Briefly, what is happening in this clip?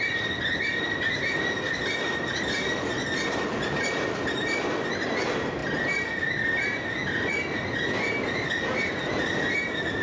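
Train cars rolling past at close range with clacking wheels.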